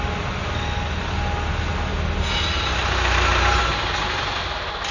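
Diesel tractor engine running with a steady low rumble, easing off about four seconds in. A short sharp knock comes just before the end.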